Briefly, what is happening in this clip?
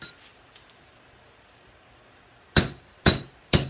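Hand hammer striking a red-hot railroad spike on an anvil, forging an axe head's blade and beard.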